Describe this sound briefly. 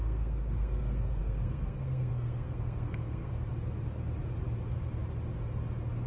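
Car engine and road rumble heard from inside the cabin while driving, the engine's hum rising and falling in pitch several times as the speed changes, over a steady deep rumble from the road.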